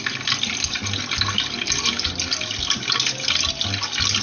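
Chicken broth poured gently from a carton in a steady stream into the inner pot of an 8-quart electric pressure cooker, splashing over raw chicken breasts.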